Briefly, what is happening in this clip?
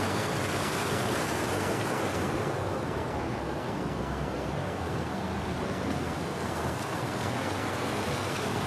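Steady rush of falling and flowing water, from the Staubbach waterfall and a small rocky mountain stream.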